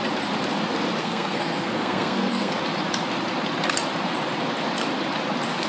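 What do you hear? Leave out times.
Mango tree leaves rustling steadily in the wind.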